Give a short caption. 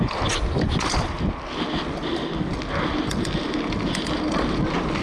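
Mountain bike rolling along asphalt, heard through an action camera's microphone: wind buffeting and tyre noise.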